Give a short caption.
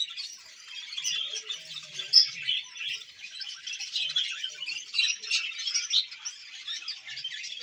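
A flock of budgerigars chattering and chirping together in a continuous, dense, overlapping twitter.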